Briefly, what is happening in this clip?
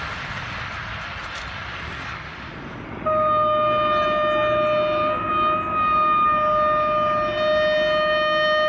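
A passenger train's coaches roll away along the track with a steady rumble.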